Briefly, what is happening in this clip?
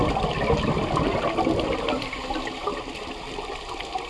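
Underwater water noise heard through a diving camera's housing.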